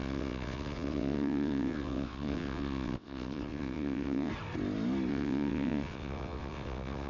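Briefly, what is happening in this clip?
Off-road dirt bike engine racing over a track, its pitch rising and falling again and again as the throttle is opened and shut through the turns and gear changes.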